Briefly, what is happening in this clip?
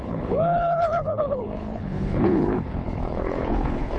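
Dirt bike and ATV engines running and revving up close, the pitch rising and falling with the throttle.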